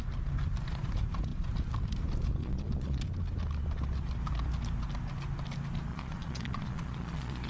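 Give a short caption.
Hoofbeats of a gaited Rocky Mountain / Kentucky Mountain mare on a gravel path, a run of sharp clip-clops that thin out and fade as she moves away. A steady low rumble runs underneath.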